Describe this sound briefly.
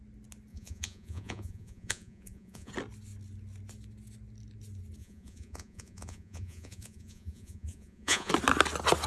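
A small paperboard box and its paper packaging being handled and torn open, giving long stretches of dense crackling and crinkling.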